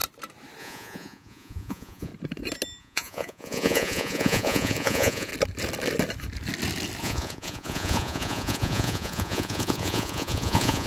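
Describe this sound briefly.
Aluminium Trangia 25 stove parts clicking and clinking as they are fitted together.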